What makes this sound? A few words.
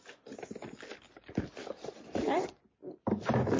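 packaging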